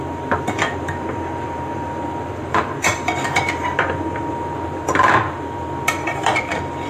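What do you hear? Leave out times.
Metal kitchen tongs clinking against a steel pot and knocking as boiled eggs are lifted out of the water and dropped into a plastic tub, in short scattered clatters.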